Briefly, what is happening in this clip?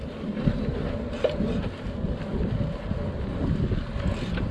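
Wind buffeting the microphone of a handlebar-mounted camera on a bicycle being ridden along a street, a steady rushing noise.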